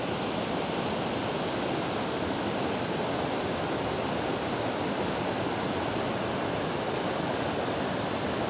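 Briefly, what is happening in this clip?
Waterfall and rapids rushing over rock ledges: a steady, even rush of white water that does not change.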